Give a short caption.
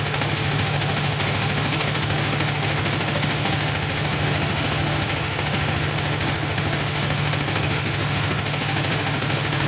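Log band sawmill running steadily while it saws a teak log, a constant low machine hum with the hiss of the blade.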